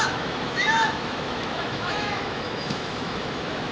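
Footballers shouting during a goalmouth scramble: three short, high calls over steady outdoor pitch noise.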